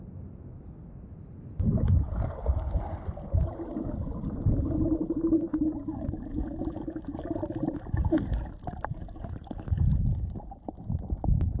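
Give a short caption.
Water lapping quietly with faint high chirps.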